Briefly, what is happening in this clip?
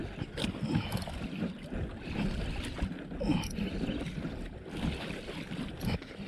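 Water lapping and sloshing against a small outrigger fishing boat's hull, with wind rumbling on the microphone and scattered irregular knocks.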